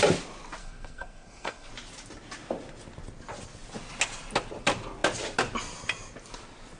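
A loud rustling clatter lasting about a second, then a handful of sharp clicks and taps from hands handling parts in the F-150's engine bay around the distributor and carburetor, with the engine not running.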